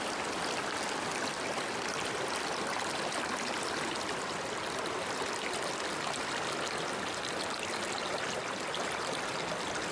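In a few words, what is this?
river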